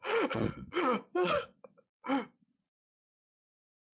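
A person's voice making a handful of short, wordless exclamations over about two seconds, each with a sliding pitch, stopping about two and a half seconds in.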